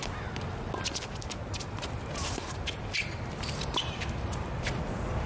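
Tennis rally on a hard court: the crack of a serve, then sharp racket-on-ball hits about a second or more apart, the loudest about four seconds in, with tennis shoes scuffing on the court between them over a steady low rumble.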